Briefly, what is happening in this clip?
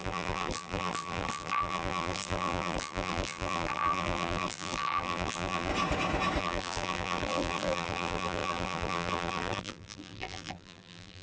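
Hand hammer forging a hot steel knife blade, made from chainsaw steel, on an anvil: a long run of quick, even blows with a ringing note from the anvil.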